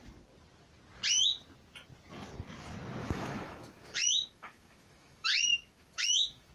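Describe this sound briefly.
Canary giving short rising whistled calls, about six in all, some in quick pairs.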